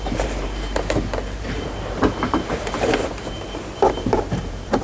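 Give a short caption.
Electric sewing machine stitching through denim and tape.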